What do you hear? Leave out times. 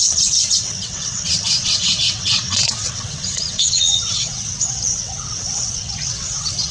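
Baya weaver chattering.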